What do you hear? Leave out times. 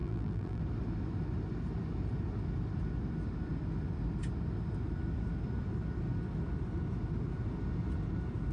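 Steady cabin noise of a jet airliner in flight.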